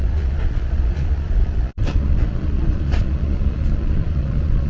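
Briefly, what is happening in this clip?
Steady low rumble of a Boeing 777-300ER airliner's cabin on the ground, with a few faint clicks.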